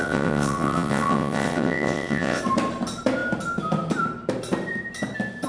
Harare South, Harare, Zimbabwe - FFGH-artists-impromptu
You are listening to an impromptu sound piece produced by a group of artists, poets, storytellers, and cultural producers participating in a workshop at First Floor Gallery Harare (FFGH). We edited it together in the open source software Audacity. FFGH is located in the inner city; traffic is dense, also online. So, we had to comfort ourselves with “dry” exercises via pdf’s, screenshots and screen-movies of online sites. The track had to be uploaded in nightshift to the All Africa Sound Map later.
The workshop was addressing the possibilities of sharing multimedia content online, introduced by radio continental drift.
The track is also archived here: